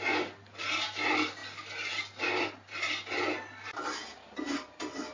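Peanuts being rubbed together to loosen their skins: a dry rasping that swells and fades about twice a second, giving way to a looser, irregular rustle about three and a half seconds in.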